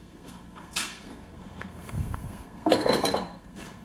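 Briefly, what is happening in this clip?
Small glass spice jars clinking against each other and being set down on a wooden workbench: a few separate sharp clinks.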